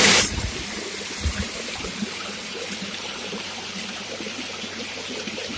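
Lake water spilling over a stone weir lip in thin falls, a steady trickling and splashing, louder for the first half second.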